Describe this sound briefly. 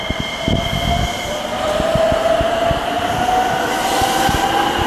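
Electric train pulling away and gathering speed.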